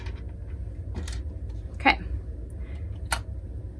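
Small clicks and taps of hands handling yarn and craft tools on a tabletop, with three short sharp ones, over a steady low hum.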